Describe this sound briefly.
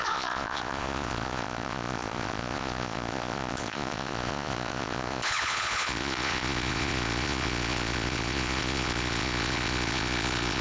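Aprilia Tuono V4 1100 Factory's V4 engine idling.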